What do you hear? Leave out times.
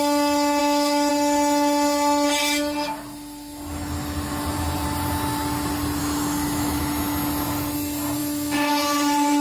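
CNC router spindle running at speed with a steady, high whine while its bit cuts a groove in a pine board.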